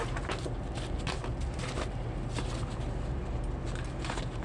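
A camouflage paintball pouch in a clear plastic bag being handled: soft plastic rustling with a few sharp crinkles or clicks, over a steady low hum.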